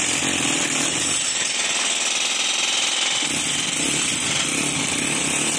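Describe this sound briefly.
Corded iNGCO 1300 W electric demolition hammer (PDB130018) chiselling into a concrete column, a steady rapid hammering.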